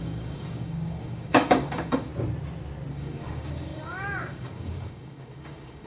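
A stainless steel pan clattering several times against the gas stove's grate as it is shaken and set down. A little past the middle comes a single harsh call whose pitch rises then falls.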